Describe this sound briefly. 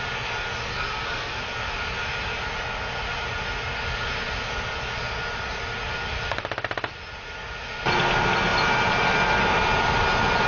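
M1A2 Abrams tanks' gas turbine engines running with a steady high whine as they drive, the sound jumping abruptly at several edits.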